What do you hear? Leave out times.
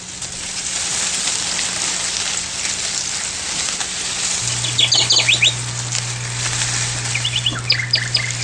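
Birds chirping over a steady hiss.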